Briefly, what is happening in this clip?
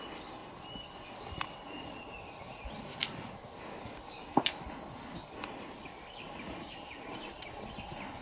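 Small birds chirping over a steady outdoor background.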